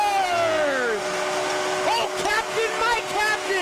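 Arena goal horn sounding a long steady note that falls in pitch and dies away about a second in, marking a home-team goal. A crowd is cheering and whooping throughout.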